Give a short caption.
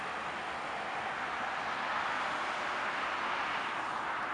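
Steady road traffic on a busy highway, cars and heavy trucks passing close by.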